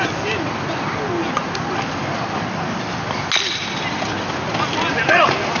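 A single sharp crack of a bat hitting the baseball about three and a half seconds in, over steady chatter from the stands. Shouts and cheering rise near the end.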